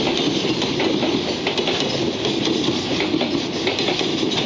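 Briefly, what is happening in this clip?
Loaded container flatcars of a freight train rolling past at close range: a steady, loud rumble of steel wheels on rail with continual clacking over the rail joints.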